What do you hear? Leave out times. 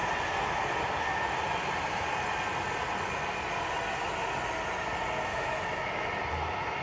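A Los Angeles Metro rail train running at speed, heard from inside the car: a steady loud rolling rumble with high whining tones that drift slowly in pitch.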